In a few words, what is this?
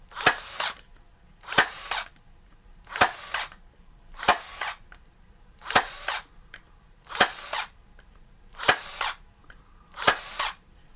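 staple gun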